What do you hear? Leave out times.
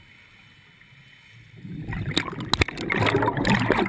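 Scuba divers' exhaled air bubbling out of their regulators, heard underwater.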